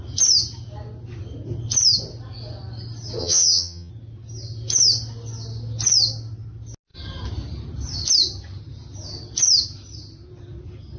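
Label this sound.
white-eye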